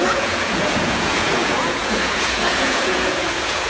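Steady splashing and rush of swimming-pool water as a small child paddles along the edge.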